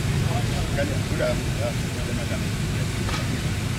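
Steady low rumble inside a car's cabin, with faint, muffled voices talking in the background.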